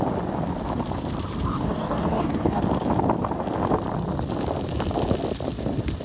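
Wind buffeting a phone's microphone while riding a bicycle: a loud, uneven low rushing noise.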